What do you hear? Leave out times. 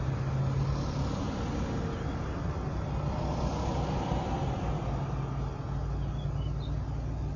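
A car idling while stopped, heard from inside the cabin as a steady low hum.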